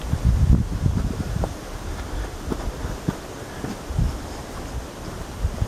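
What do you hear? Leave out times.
Wind buffeting the microphone in gusts.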